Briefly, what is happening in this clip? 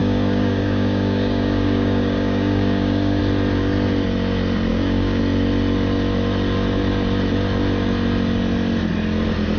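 Kawasaki KLX300R's single-cylinder four-stroke engine running steadily under way at riding revs.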